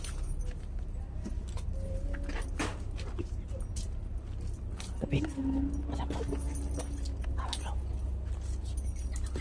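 A small dog, seemingly trapped in a gap beneath a concrete tomb slab, whimpering in short cries, the longest held a second or two, over scattered clicks and two sharp knocks late on.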